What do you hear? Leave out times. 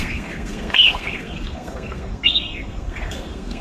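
Birds calling around a bird table.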